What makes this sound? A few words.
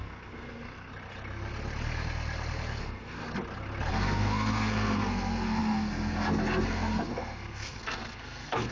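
backhoe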